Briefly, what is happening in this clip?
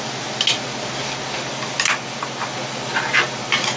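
A stoneware teacup and tableware being set down on a wooden counter.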